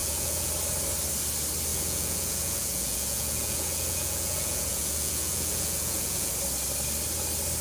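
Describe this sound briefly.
Stallion truck-mounted PDTHR-200 water-well drilling rig running while drilling: a steady engine drone under a strong, even hiss that does not change.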